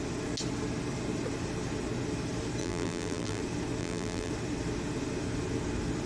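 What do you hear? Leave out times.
Steady low hum of a forge running while the punch heats for hardening.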